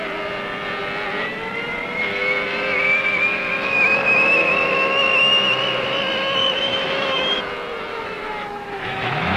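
Jet turbine whine: several held tones over a rushing noise, one climbing slowly in pitch for several seconds as a turbine spools up. Near the end a lower engine note rises and then holds steady.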